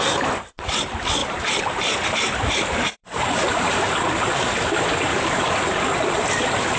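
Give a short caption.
A shallow river runs over its bed in a steady rushing wash.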